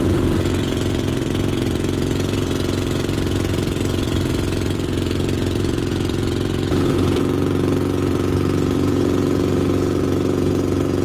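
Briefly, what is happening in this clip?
Bangka outrigger boat's engine running steadily while underway at sea.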